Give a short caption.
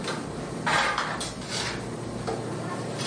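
Shovels scraping and scooping spilled animal feed off the floor, in several separate strokes over a steady low hum.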